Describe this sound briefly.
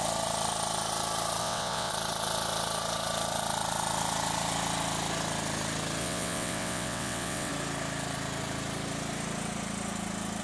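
Kohler Command CH16S engine in a Cub Cadet 2166 garden tractor running steadily, warming up after a cold start.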